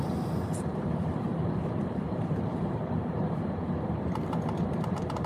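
Steady low rumble of a car idling, heard from inside its cabin, with a brief hiss near the start and a quick run of light clicks about four seconds in.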